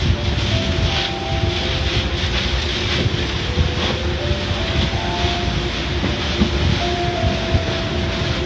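Automatic car wash heard from inside the car: water spraying and rotating brushes scrubbing over the windshield, over a steady mechanical rumble with a faint hum.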